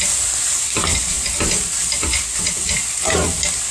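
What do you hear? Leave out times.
Beef, vegetables and soybean and chili pastes stir-frying: a faint steady sizzle.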